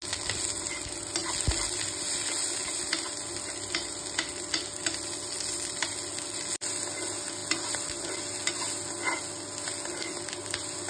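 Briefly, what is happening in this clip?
Sliced cabbage, onion and green capsicum sizzling as they fry in oil in a nonstick pan, with a steel spoon scraping and clicking against the pan as it stirs them.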